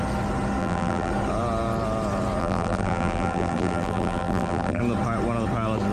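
Steady drone of a powered-up business jet's running power equipment, with constant hum tones under an even rushing noise. A voice is heard briefly about one and a half seconds in and again near the end.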